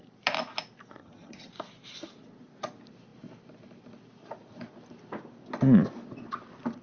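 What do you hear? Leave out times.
Scattered small metallic clicks, taps and clinks of a metal euro cylinder lock and tools being handled in a small bench vise.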